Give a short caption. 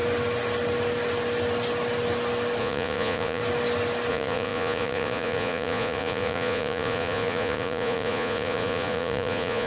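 Sonic electric toothbrush buzzing steadily as it brushes: a constant hum over a steady hiss, with a few faint clicks.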